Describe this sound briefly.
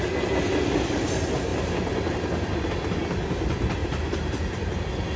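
Freight train cars rolling past: a steady rumble of steel wheels on the rails from a string of boxcars, tank cars and covered hoppers.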